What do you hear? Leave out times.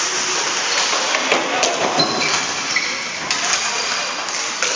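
Ball hockey play on a hard gym floor: sticks clacking and the ball knocking against sticks and floor in a quick irregular string of sharp knocks, with short high sneaker squeaks, all echoing in a large gym.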